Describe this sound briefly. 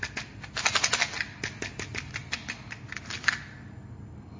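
Small hard candies rattling and clattering in a plastic candy bottle and against the hand, with plastic caps and packs clicking, in bursts of rapid clicks separated by short pauses.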